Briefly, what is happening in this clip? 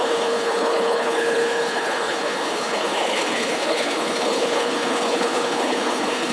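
Hoover Power Scrub Deluxe FH50150 carpet washer running, pushed back and forth over carpet in cleaning strokes: a steady motor drone with a whine whose pitch wavers slightly.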